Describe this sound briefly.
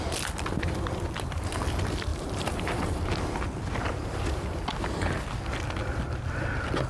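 A wash mitt rubbing over a foam-covered car bumper, with scattered light clicks and squishes and footsteps on wet, soapy pavement.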